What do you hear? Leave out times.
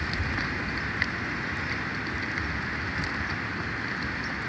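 Steady outdoor wind noise, a rough rumble on the microphone with a hiss over it, and scattered faint ticks.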